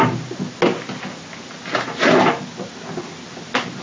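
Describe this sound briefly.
A knife slitting the packing tape on a cardboard box: irregular short scrapes and rips of blade through tape and cardboard, with light knocks and clicks from handling the box.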